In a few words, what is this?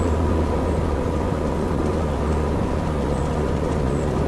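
boat engine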